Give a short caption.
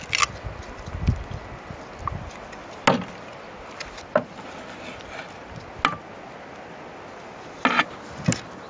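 Knife chopping raw meat on a wooden cutting board.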